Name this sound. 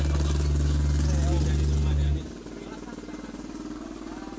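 band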